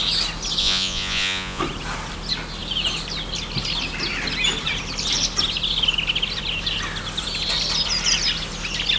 birds, car, people, Tartu, Karlova